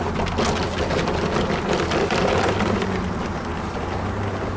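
Footsteps crunching on dry dirt, roots and twigs with a few sharp clicks, growing fainter as the walker moves away, over a steady low background hum. The mower is not yet running.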